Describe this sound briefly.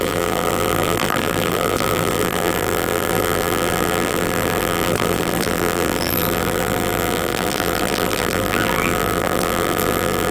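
Post-bed industrial sewing machine running as a leather strap is stitched over a shoe's back seam: a steady motor hum.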